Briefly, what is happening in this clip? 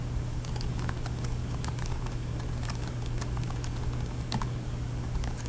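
Typing on a computer keyboard: a steady run of irregular key clicks, over a constant low hum.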